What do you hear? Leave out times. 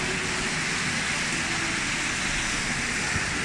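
Apple sorting and grading line running: a steady machine noise of conveyors and rollers, with a faint hum and a few low knocks.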